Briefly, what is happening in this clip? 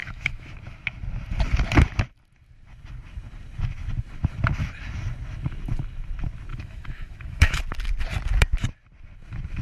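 Snowboard sliding and carving down over chopped-up snow, its base and edges scraping, with several sharp knocks and clatters.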